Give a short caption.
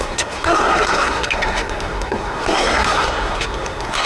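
Men's doubles badminton rally: sharp racket hits on the shuttlecock come in quick, irregular succession, and court shoes squeal briefly on the mat several times as the players lunge and stop.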